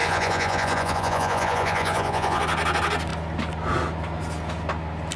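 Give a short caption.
A needle file rasping the edge of a thin wooden ornament cutout in rapid back-and-forth strokes.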